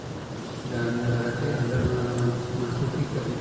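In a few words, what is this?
voice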